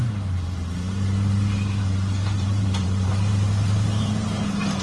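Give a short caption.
Rock-crawling Jeep's engine running at low revs, its pitch wavering up and down as the throttle is worked over the rocks, with a few light clicks.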